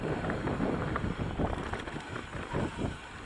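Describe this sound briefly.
Ibis Mojo HD3 full-suspension mountain bike riding down a rough dirt singletrack: wind rushing over the camera microphone with a constant clatter of knocks and rattles from the bike over the ground.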